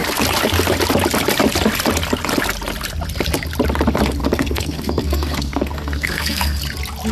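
Water splashing and sloshing in a plastic tub as a hand swishes and scrubs a plastic toy figure under the water, with many quick irregular splashes. Near the end a voice says a drawn-out "wow".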